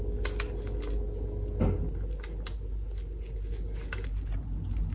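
Kitchen knife cutting through a baked brownie with a crackly top on parchment paper: scattered soft crunches and sharp clicks as the blade presses down and through.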